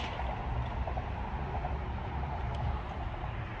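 Steady low outdoor rumble with no distinct events.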